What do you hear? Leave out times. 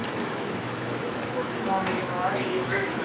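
Indistinct voices talking briefly over the steady background noise of a busy fast-food restaurant dining room.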